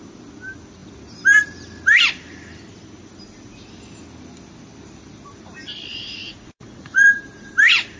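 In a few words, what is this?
quail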